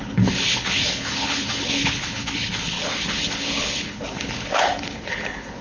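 Felt whiteboard eraser rubbing back and forth across a whiteboard, wiping off writing: a steady scrubbing for about four seconds, with a short knock about half a second in and another near the end.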